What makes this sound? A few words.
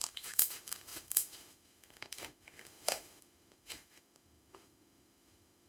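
slime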